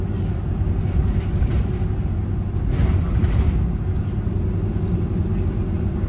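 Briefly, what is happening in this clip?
Volvo B7RLE bus's diesel engine and drivetrain running steadily under way, heard from the rear of the cabin, with a low rumble and tyre and road noise.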